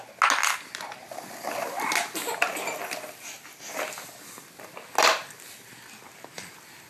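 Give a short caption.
Large plastic toy building blocks and a plastic block wagon being handled and knocked together on a hardwood floor: irregular clacks and clatters.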